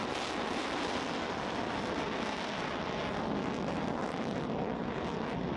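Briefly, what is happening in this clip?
Jet noise from an EA-18G Growler's twin General Electric F414 turbofans as the jet passes and climbs away: a loud, continuous rushing, with a falling whine in the first moments.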